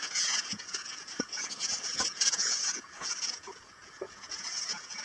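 Cloth rubbing back and forth over bare pine wood while wiping on finish, a scratchy rubbing hiss that comes and goes with each stroke, with a few light knocks as the wooden stand is handled.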